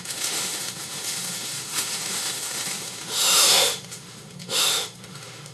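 Gold foil (Mylar) helium balloon crinkling and rustling as it is held and squeezed at the mouth, with a loud hiss of breath drawing helium out of it about three seconds in. Two shorter bursts of noise follow near the end.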